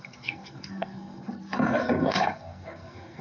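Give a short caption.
Light clicks, taps and rustles of kitchen items being handled.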